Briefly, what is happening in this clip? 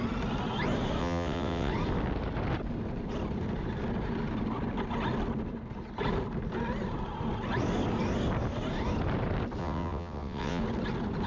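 Traxxas X-Maxx monster truck on 8S LiPo power, heard from on board while driving over rough grass. Its brushless motor and drivetrain run with a steady low hum under wind noise, with frequent knocks as the chassis jolts over bumps.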